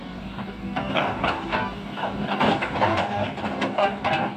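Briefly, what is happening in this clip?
Volvo crawler excavator's diesel engine running steadily.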